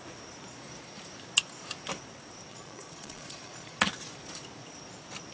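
A few sharp clicks and knocks as an RV city water inlet fitting and a screwdriver are handled against the camper's side wall, the loudest about four seconds in, over low steady background noise.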